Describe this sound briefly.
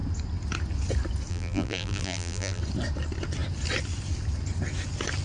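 A pit bull making short, sharp breathing and mouth sounds in irregular clusters over a steady low rumble.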